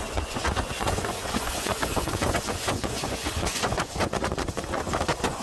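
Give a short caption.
Diesel railcar running along the track, heard from on board: a steady low rumble with dense, irregular clicking and rattling, and wind on the microphone.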